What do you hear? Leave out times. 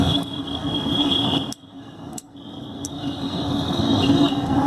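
Street-stall cooking on a large iron tawa as parathas are turned. A steady noise runs through it with a high-pitched whine and a low hum.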